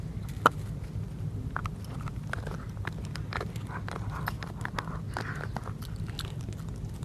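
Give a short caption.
Shiba Inu gnawing a hard Himalayan yak-milk cheese chew.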